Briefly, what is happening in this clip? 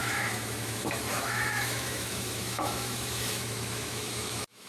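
A crow cawing in three runs of quick, evenly spaced caws. Under it, sliced beans sizzle as they stir-fry in a kadai, and a wooden spatula scrapes now and then.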